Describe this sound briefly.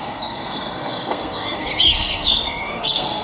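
Steady outdoor background noise with a small songbird singing: three short phrases of high, arching chirps.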